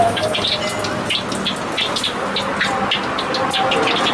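Hot cooking oil sizzling and crackling in a wok, a dense run of small irregular pops.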